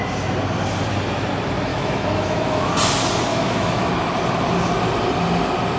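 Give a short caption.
Washington Metro Blue Line train pulling out of the station.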